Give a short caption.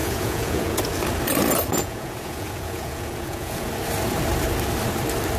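A succulent's root ball being pulled out of a black plastic nursery pot.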